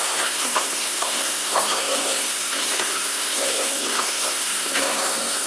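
Kitchen tap running steadily into a bowl of water and cut yardlong beans as hands stir them, with small splashes. The running water cuts off abruptly just before the end.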